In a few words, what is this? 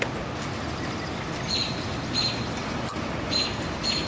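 bird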